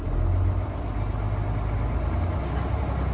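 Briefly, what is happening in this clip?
Volvo B10M bus's underfloor straight-six diesel engine and transmission heard from inside the cabin.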